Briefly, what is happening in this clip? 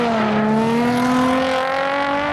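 Drift cars sliding around a cone course: an engine revs up and falls back again and again as the throttle is worked through the slides, with tyres squealing.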